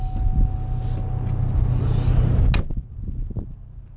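The flip-up rear liftgate glass of a GMC Envoy being swung down and shut: handling noise builds, then one sharp slam a little under three seconds in, followed by a couple of faint clicks.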